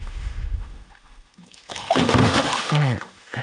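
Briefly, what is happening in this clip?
A hooked bass thrashing and splashing at the surface beside a canoe as it is landed, with low sloshing against the hull.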